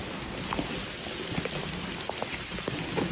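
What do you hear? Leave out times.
Rain falling in a wet forest: a steady faint hiss with scattered single drops striking leaves and ground.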